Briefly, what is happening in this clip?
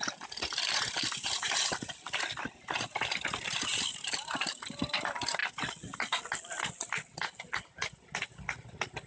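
Cyclocross racers running up dirt log steps with their bikes: repeated clicks and knocks of shoes and bike frames.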